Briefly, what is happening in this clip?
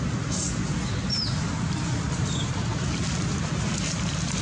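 Steady low outdoor rumble.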